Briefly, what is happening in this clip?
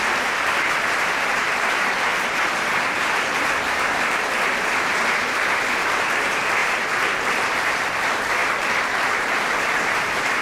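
Audience applauding steadily, a dense clapping that slowly fades a little.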